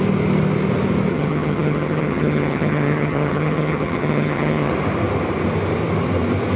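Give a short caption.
Motorcycle engine running while riding in traffic, its pitch rising and falling with speed, under heavy wind noise on the microphone.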